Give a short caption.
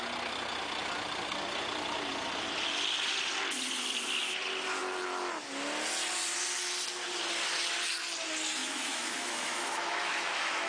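Engines revving up and down over a steady noisy rush.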